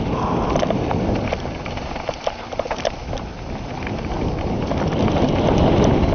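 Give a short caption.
Wind buffeting the microphone of a helmet-mounted camera on a mountain bike descending a dirt and gravel trail, with the tyres rolling over stones and the bike rattling in sharp clicks.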